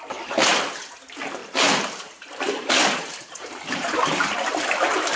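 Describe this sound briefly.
Pulp slurry in a stainless-steel papermaking vat stirred hard with a wooden stick to mix the paper fibres through the water.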